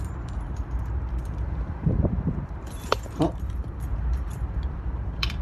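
Heavy rain and wind outdoors, heard on a phone microphone as a steady low rumble, with a few sharp clicks about two and a half seconds in and again near the end.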